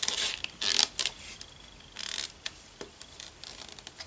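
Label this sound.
paper band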